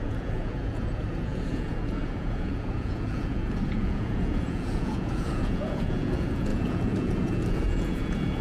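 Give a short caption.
Busy city street ambience.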